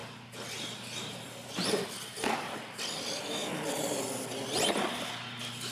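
Radio-controlled monster truck driving on a concrete floor, its motor and tyres running steadily, with several sharp knocks as it hits ramps and lands.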